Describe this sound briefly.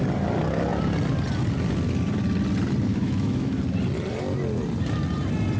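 Several Harley-Davidson motorcycles passing one after another at parade pace, their V-twin engines loud and steady.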